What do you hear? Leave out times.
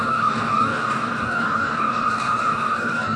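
Carbide-cartridge trepanning tool cutting into a Grade 5 titanium forging on a lathe under water coolant.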